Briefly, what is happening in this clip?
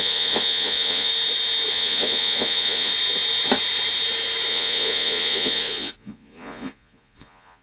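Electric heat gun running: its fan motor gives a steady whine over a rush of air as it heat-shrinks a plastic bottle onto a steel spring.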